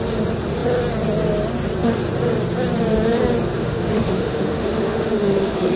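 Honeybees buzzing as they fly in and out of the hive entrance: a steady hum whose pitch wavers and swells.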